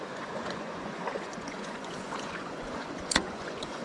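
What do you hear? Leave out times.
Shallow, swift river water rushing steadily over rocks, with a few brief clicks and knocks.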